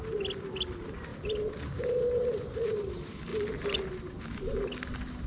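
Mandarin duck hen giving a run of soft, low calls, several of them falling in pitch, while her duckling feeds beside her, with a few brief high peeps from the duckling; the calls stop about four and a half seconds in.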